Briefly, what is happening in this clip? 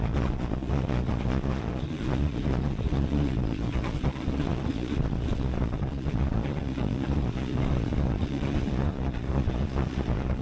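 Awam Express passenger train running along the track, heard from aboard: a steady rumble of wheels on rails mixed with rushing air buffeting the microphone.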